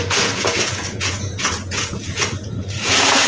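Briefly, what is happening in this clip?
Oil heating in a kadhai, crackling and spitting in irregular pops.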